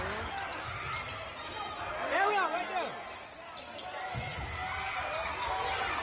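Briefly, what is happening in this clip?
Basketball bouncing on a hardwood gym court during live play, with players' and spectators' voices and shouts throughout.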